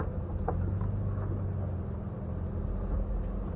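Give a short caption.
Jeep Wrangler's engine running low and steady as it crawls over a rocky trail.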